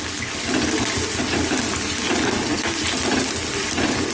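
Chopped onion and green capsicum sizzling in oil in a steel kadhai over a medium gas flame, stirred with a wooden spatula: a steady sizzle with small ticks of the spatula moving through the vegetables.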